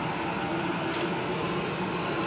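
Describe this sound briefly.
A steady mechanical rumble and hum that doesn't change.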